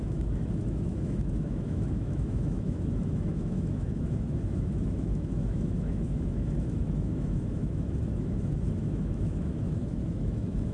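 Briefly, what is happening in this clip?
Jet airliner's engines heard from inside the passenger cabin as the plane taxis: a steady, low noise that holds even throughout.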